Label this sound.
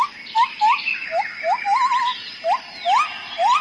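animal calls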